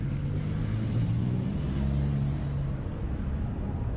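Road traffic passing close by: the engine hum of cars going past over a steady rumble of tyres and street noise, swelling a second or so in.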